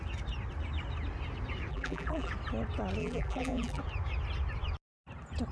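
A flock of young chickens peeping and clucking as they feed, with many short high chirps and a few longer wavering calls. The sound drops out completely for a moment about four and a half seconds in.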